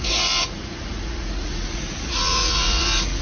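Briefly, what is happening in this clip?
Electric lapidary grinding wheel running steadily, broken by about five short bursts of hissing grinding as crystal tower points are pressed against it by hand to shape them.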